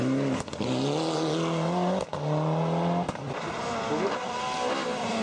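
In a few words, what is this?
rally car engine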